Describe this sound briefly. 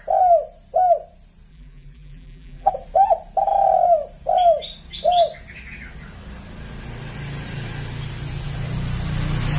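Spotted dove cooing.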